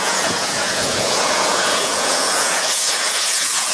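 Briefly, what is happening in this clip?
Miniature turbine engine of a radio-controlled model jet running at high power: a loud jet rush with a thin high-pitched whine.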